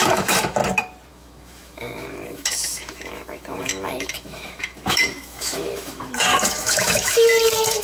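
A metal spoon clinking and knocking against a ceramic mug as it is handled, with several sharp clinks, the loudest about six seconds in.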